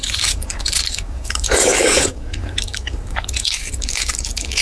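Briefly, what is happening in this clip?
Cooked eggshells cracking and crinkling as they are peeled by hand, a dense run of small crackles with a few louder crunches, mixed with close-up chewing.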